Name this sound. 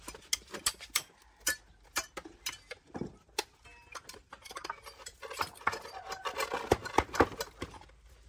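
cut-off saw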